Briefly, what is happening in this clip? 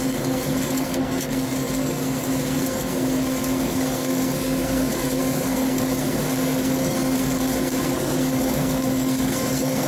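Flux-cored arc welding with CO2 shielding gas on a vertical joint: the arc crackles and hisses steadily over a steady hum.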